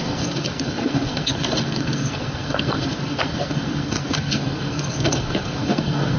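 Scattered light metallic clicks and clinks as the finned aluminium heatsinks of an inverter's MOSFET power board are handled and set into its metal chassis, over a faint steady low hum.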